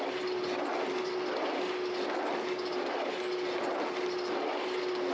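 Slidewinder skating exercise machine in use: its sliding foot carriages and flywheel mechanism run with a steady hum and a rhythmic mechanical rasp that swells with each skating stride, a little more than once a second.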